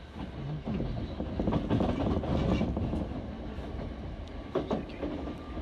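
Hankyu 7000-series train heard from inside the carriage as it pulls away and gathers speed. The running rumble grows louder after about a second, with the wheels clacking sharply over rail joints several times.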